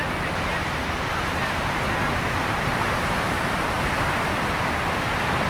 Shihlang Diving Area, Lüdao Township - Diving Area
On the coast, Sound of the waves, A boat on the sea
Zoom H2n MS+XY